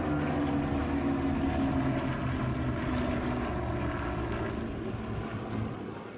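Piston-engined propeller aircraft flying past, its engine drone sliding slowly down in pitch and easing off near the end.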